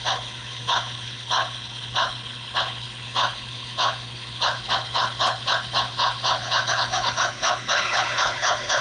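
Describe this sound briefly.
Model steam locomotive chuffing, the beats quickening steadily as it gathers speed, over a steady low hum.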